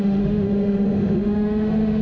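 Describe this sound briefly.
2007 Yamaha R6 race bike's inline-four engine, heard onboard, rising and falling in pitch as the throttle is worked through wet corners.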